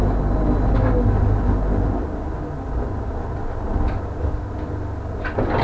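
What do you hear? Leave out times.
Interior of a Bombardier NGT6 tram.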